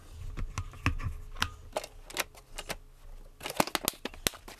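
Hard-shell plastic equipment case being handled: a string of sharp clicks and knocks from its snap latches and shell, with a tight cluster of clicks about three and a half seconds in.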